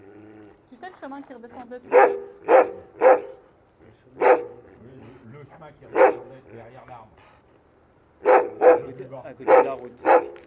Largentière, France - Stupid dogs
Since years, there's dogs on this place. Since years, they don't recognize me and it's always the same, they yell ! This moment is a pure well-being ;-)
25 April 2016, 14:30